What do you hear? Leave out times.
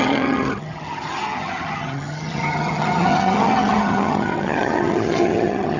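Drift cars sliding through corners on the throttle: engines revving hard, their pitch rising and falling with throttle and gear changes, over tyres screeching on the asphalt.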